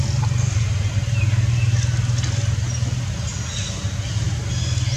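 Outdoor background noise: a steady low rumble, with faint high chirps and a couple of short clicks over it.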